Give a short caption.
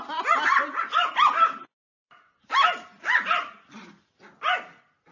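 Dogs barking.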